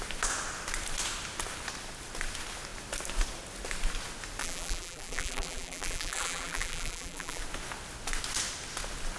Church of the Virgin of Mercy, Ptujska Gora, Slovenia - walking, water drops